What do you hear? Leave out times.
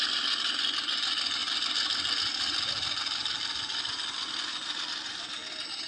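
Electric motor and gearbox of a 1/10-scale RGT 86100 RC rock crawler whining steadily as it drives over dirt, with some rattle from the chassis.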